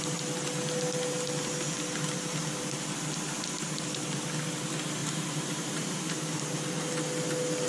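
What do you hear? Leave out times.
Model railway train rolling past on track laid without cork underlay: a quiet, steady rolling hiss with a low hum, fading slowly as the train passes, with faint scattered clicks.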